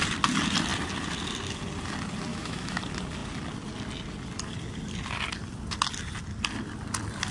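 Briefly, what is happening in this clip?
Handling noise of a hand-held camera being carried: irregular rustling, clicks and knocks over a low rumble.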